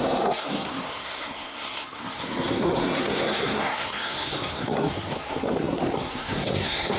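WLToys 18401 1:18 RC buggy's small brushed electric motor and tyres running over snow and ice, the sound swelling and fading as the throttle is worked.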